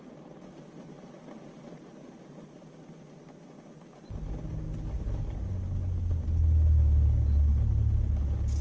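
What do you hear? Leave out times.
Steady noise inside a moving car in heavy rain.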